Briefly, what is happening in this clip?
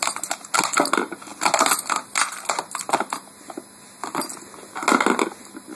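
A puppy pawing, nosing and chewing at a round hard-plastic cat toy, making irregular bouts of scratching, knocking and clattering on the plastic.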